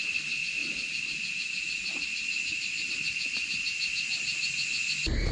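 Rainforest insects calling: a steady high-pitched buzz with a fast pulsing trill above it. It drops out abruptly shortly before the end as a louder, rougher background takes over.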